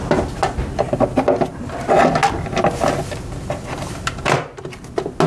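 Plastic hoverboard shell being pressed and fitted onto the frame by hand: a series of clicks and knocks of plastic against plastic and metal, the loudest about one and a half seconds in and near the end.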